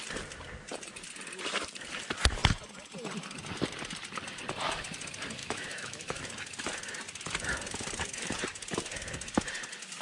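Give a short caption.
Mountain bike riding down a rough trail, with wind on the camera and the bike rattling over the ground.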